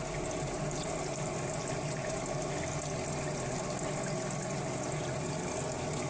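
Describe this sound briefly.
Water running steadily from a small chrome fountain spout and splashing into a plastic tub.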